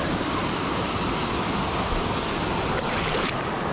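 Steady rush of water from a small weir cascading into a river pool, heard from a camera at the water's surface, with water sloshing close by and a brief louder rush about three seconds in.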